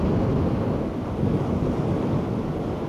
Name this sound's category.
Soundscapes > Nature